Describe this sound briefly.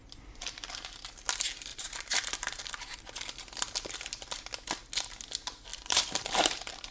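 Foil wrapper of a Donruss football card pack being torn open and crinkled by hand.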